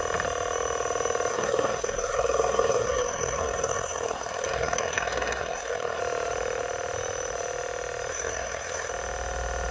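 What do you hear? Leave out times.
Handheld percussion massage gun running against a cat's fur, its motor giving a steady hum that wobbles slightly in pitch now and then.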